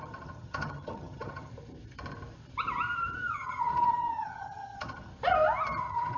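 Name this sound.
dog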